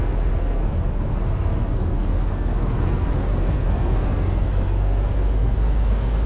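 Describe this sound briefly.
A car driving: steady wind rush on the microphone over a heavy low rumble of road and engine noise.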